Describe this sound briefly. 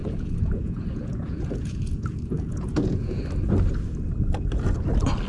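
Steady low rumble of wind and water around a small boat, with a few faint clicks and knocks.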